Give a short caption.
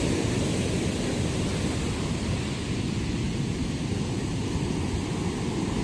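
Sea waves breaking on a sandy beach in rough surf: a steady, loud rush of surf noise that swells and eases gently as successive waves crash and wash up the shore.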